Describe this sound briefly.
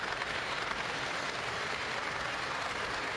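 O scale model train rolling on three-rail tubular track, heard from close by: a steady dense clatter and rumble of metal wheels on the rails.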